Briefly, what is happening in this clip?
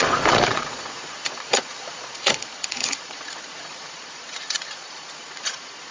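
Mercedes-Benz 300SDL's OM603 six-cylinder turbodiesel idling steadily, heard from inside the cabin.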